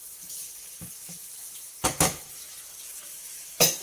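Minced pork and broth simmering in a pan on a gas stove, a steady soft hiss. Sharp knocks break in about a second in, twice in quick succession about two seconds in, and once more near the end.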